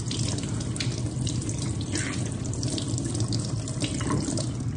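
Kitchen faucet running in a steady stream onto a watermelon that is being rinsed and turned by hand over a stainless steel sink, with water splashing off the rind in small irregular spatters.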